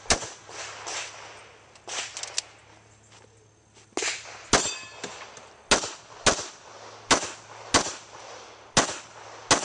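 Handgun fired at a practical-shooting stage: about ten sharp cracks, mostly in quick pairs about half a second apart, with a gap of a few seconds after the first pair. Fainter pops sound between the loud shots.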